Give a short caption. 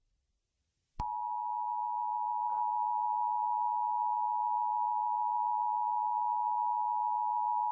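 Emergency Alert System broadcast tones.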